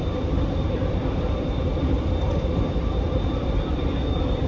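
Phoenix Sky Harbor Sky Train, a rubber-tyred Bombardier Innovia automated people mover, running steadily along its guideway, heard from inside the car: a steady low rumble with a thin high whine over it.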